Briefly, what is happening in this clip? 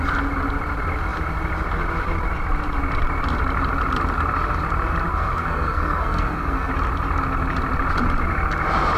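A fishing boat's engine running steadily with a constant low hum, its loudness swelling and easing now and then.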